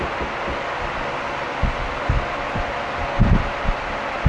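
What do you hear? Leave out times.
Mid-1940s Westinghouse Power-Aire 16-inch desk fan switched on: a low motor hum.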